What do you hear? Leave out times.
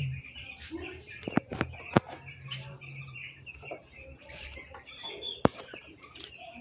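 A flock of young broiler chicks peeping steadily, many short high calls overlapping.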